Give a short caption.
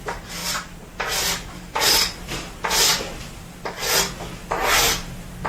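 Chalk scraping across a chalkboard as lines are drawn.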